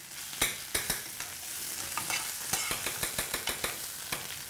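Baby spinach sizzling in hot sunflower oil in a frying pan while it is stirred constantly, with many sharp clicks of metal utensils against the pans.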